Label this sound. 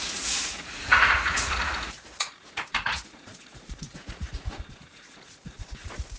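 footsteps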